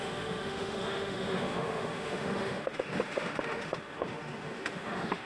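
RC monster truck driving on dirt, a steady running noise with a faint high motor whine that rises slightly. From about two and a half to five seconds in come a series of sharp, irregular clicks and knocks.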